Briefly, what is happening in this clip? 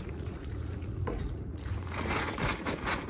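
Creamy carbonara sauce bubbling in a pan of fettuccine.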